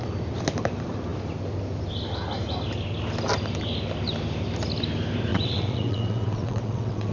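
Wild boar foraging on a stony forest floor: scattered clicks, crunches and rustles, with a few short high chirping calls in the middle, over a steady low hum.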